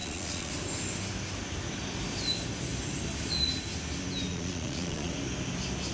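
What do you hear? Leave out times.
Bird calls.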